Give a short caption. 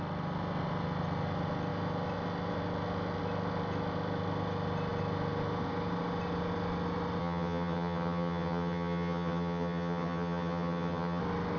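Methods 5-ton welding positioner's tilt drive running steadily as the table tilts up, a constant mechanical hum.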